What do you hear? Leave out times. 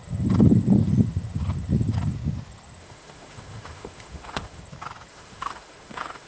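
A horse galloping on grass.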